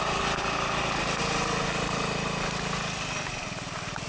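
Small motor scooter's engine running as it rides away, its steady hum slowly fading.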